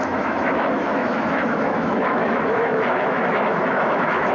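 Jet engines of two Dassault Mirage 2000 fighters flying overhead in formation: a loud, steady jet rumble that holds without rising or falling.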